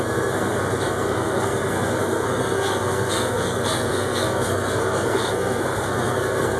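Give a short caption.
Diesel engine of an 18-wheeler tractor running steadily at highway speed, heard from inside the cab with road noise.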